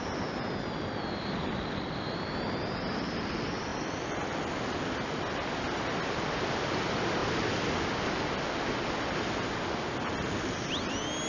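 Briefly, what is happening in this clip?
Air rushing past an RC flying wing gliding with its motor off and the pusher propeller windmilling.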